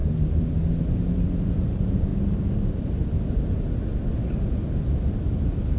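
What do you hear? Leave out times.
Steady low rumble.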